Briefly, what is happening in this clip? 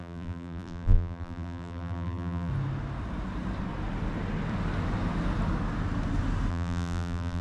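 A car driving past on the street.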